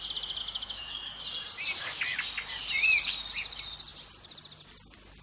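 Songbirds singing in spring woodland: rapid trills and short whistled chirps, fading away about three and a half seconds in.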